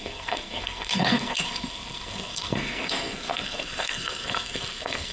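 Cold cola poured from a plastic bottle into a glass mug, fizzing steadily, with a few sharp clicks along the way.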